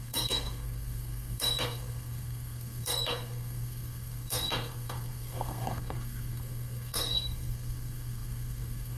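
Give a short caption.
Mash and Boil electric brewing system's control panel beeping as its buttons are pressed to set the delay-start timer.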